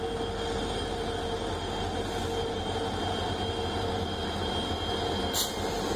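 EMD WDG4-class diesel-electric locomotives working hard as they pass close by. Their 16-cylinder two-stroke engines give a heavy, steady rumble with a high steady whine on top.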